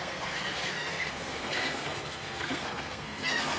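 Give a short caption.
Gulls calling again and again over the hiss of breaking surf.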